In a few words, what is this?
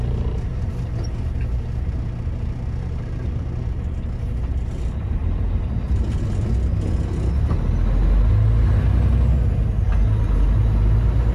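truck engine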